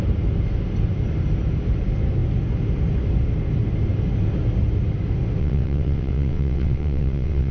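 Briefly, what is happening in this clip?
Cabin noise of a Boeing 777-300ER on final approach.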